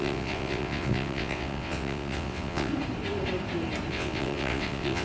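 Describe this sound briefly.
Small white dog panting quickly and faintly, mouth open and tongue out.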